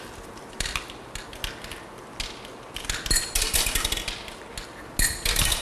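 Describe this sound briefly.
Steel ball bearings running through an automated sorting machine.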